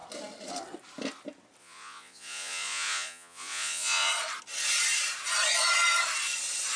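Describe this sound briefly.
Cow being milked by hand: jets of milk squirting from the teats into an aluminium bucket, a rhythmic hissing rasp with each squeeze, repeated over and over.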